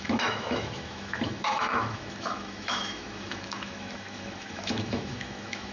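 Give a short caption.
Silicone spatula stirring soup in a nonstick wok.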